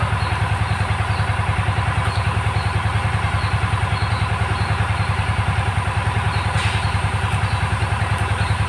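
Diesel engine of an irrigation water pump running steadily, with an even, rapid chugging beat.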